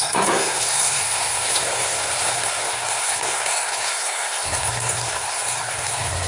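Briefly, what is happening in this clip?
Grated-potato pakoras deep-frying in hot oil in a steel kadai: a steady sizzle with scattered small crackles.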